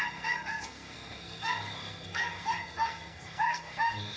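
An animal giving short, pitched yelping calls, about ten in quick groups, the last two near the end the loudest.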